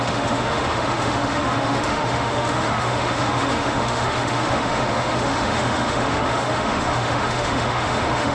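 A homemade Pullmax-style power hammer running, its electric motor and belt drive working the ram in a loud, steady, rapid mechanical clatter.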